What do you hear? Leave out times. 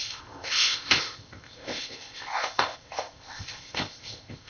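A sheet of A4 printer paper being folded and creased by hand: faint rustling and crinkling.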